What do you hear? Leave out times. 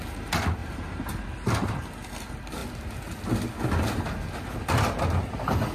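Dennis Elite 6 refuse truck's rear bin lifts tipping wheelie bins into the hopper: sharp bangs and knocks of the plastic bins against the lift, and longer rushing spells as the recycling slides out, over the truck's engine running steadily.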